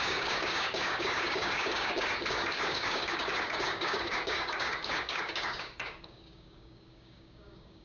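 Loud applause from a small group of people clapping, dying away quickly about five and a half seconds in.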